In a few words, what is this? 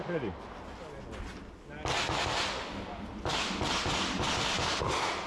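gunshot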